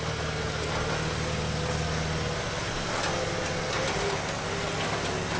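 Jeep engine running low and steady as the Jeep crawls slowly off-road over dirt and rock, with a faint wavering whine above it and scattered short clicks and knocks.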